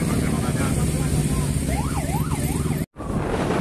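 Many motorcycle engines running as a convoy passes. About two seconds in, a siren sweeps rapidly up and down a few times. The sound drops out abruptly just after three seconds, then resumes as steady engine and road noise.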